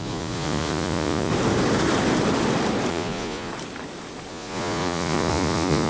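Sea waves breaking and washing over large rounded shoreline boulders. The surf swells to a peak about one and a half seconds in, eases off, and a second breaker surges in about four and a half seconds in.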